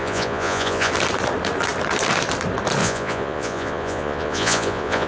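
Clear plastic garment packet crinkling in irregular crackles as it is handled open and a folded suit is slid out of it, loudest about two seconds in.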